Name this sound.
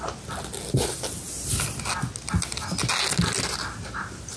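kitten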